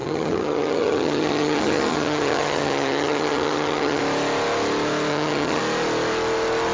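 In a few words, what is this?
car engine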